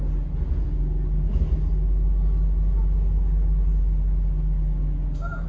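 Volvo B5LH hybrid double-decker bus under way, heard from inside on the upper deck: a steady low drone of its drivetrain, swelling a little through the middle and easing near the end.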